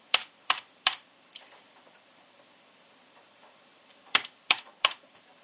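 Sharp clicks in two groups of three, about a third of a second apart within each group. The first group is near the start and the second about four seconds in.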